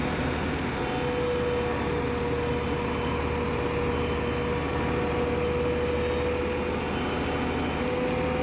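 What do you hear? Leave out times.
Turntable ladder truck's engine running at raised revs to power the ladder hydraulics as the ladder raises and extends.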